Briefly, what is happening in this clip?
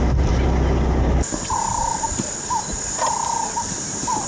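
Outdoor ambience in several cuts: first a low steady rumble with faint clicks.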